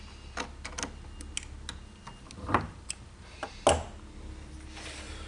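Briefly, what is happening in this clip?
Scattered metallic clicks and clinks of an Allen key working the blade holder on an aluminium wire-stripper block as the sheath-cutting blade is moved aside.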